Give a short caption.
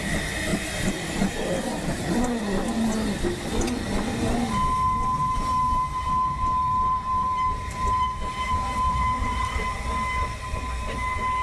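Narrow-gauge steam locomotives moving slowly through the station, a Hunslet-built 1893 engine among them, with steam hiss and rattling wheels.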